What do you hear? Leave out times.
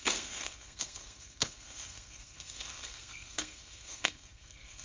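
Machete chopping sugarcane stalks.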